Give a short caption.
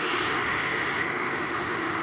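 SuperFlow flowbench running steadily, pulling air through the port of a cylinder head: a loud rushing hiss over a steady hum.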